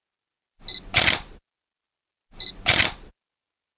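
Camera shutter sound, twice about 1.7 s apart: each time a short high autofocus-style beep, then the sharp click of an SLR shutter, with silence between.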